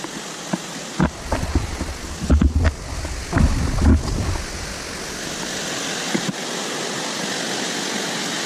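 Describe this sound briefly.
Steady rush of a rocky mountain stream.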